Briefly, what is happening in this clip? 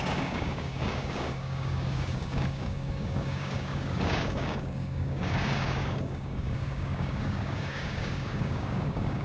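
Snowmobile engine running under way.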